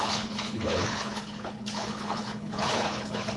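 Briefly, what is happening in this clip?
Handling noise of someone rummaging for a small object: scattered light knocks, clicks and rustles, over a faint steady low hum.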